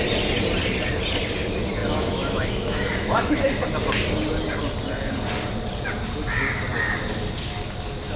00:00 Film and Television Institute, Pune, India - back garden ambience
operating artist: Sukanta Majumdar
Maharashtra, India, 26 February 2022